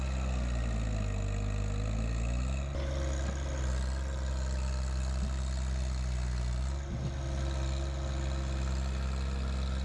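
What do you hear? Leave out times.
John Deere 1025R compact tractor's three-cylinder diesel engine running steadily while its front loader digs into soil.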